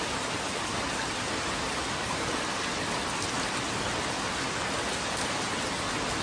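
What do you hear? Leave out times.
Steady rain.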